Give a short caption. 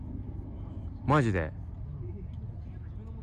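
Steady low rumble of wind on the microphone.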